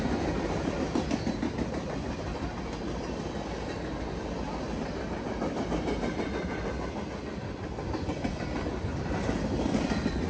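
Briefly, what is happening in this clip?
Freight cars rolling past at close range: a steady rumble of steel wheels on rail with fast rhythmic clicking, rising and falling in loudness as the cars go by.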